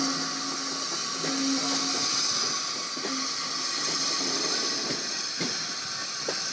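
Andrew Barclay 0-4-0 saddle tank steam locomotive running past with a coach, with a steady hiss of steam. Its wheels click over rail joints several times near the end.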